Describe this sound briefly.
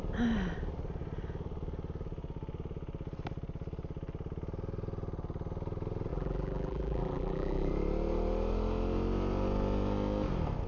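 KTM 390 Duke single-cylinder engine pulling away and accelerating through the gears.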